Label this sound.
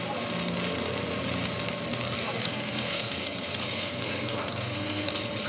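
machinery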